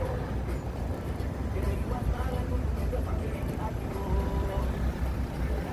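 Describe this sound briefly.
Low, steady rumble of a bus engine and surrounding road traffic in slow, congested driving, with indistinct voices in the background.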